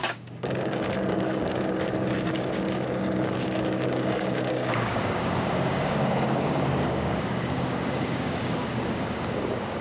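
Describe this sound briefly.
Plastic trash bag crinkling.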